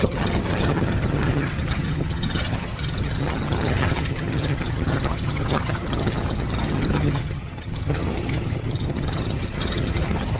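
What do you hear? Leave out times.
Mountain bike riding fast down a dirt singletrack: a steady rumble and rush from the tyres on the dirt, with frequent rattles and knocks from the bike over bumps.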